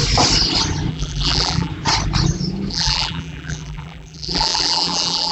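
Wooden rolling pin rolling out naan dough on a marble counter, in a run of uneven strokes with a longer unbroken roll starting near the end.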